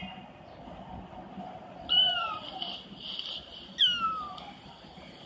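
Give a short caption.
High-pitched kitten meows.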